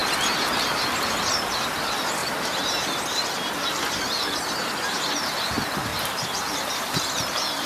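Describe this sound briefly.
Wild songbirds singing and chirping, many short overlapping calls throughout, over a steady outdoor hiss.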